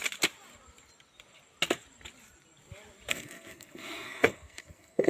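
Firewood being split by hand: five sharp chopping strikes into wood, spaced irregularly a second or so apart. The first is followed by a brief clatter, and there is a short rustle shortly before the fourth.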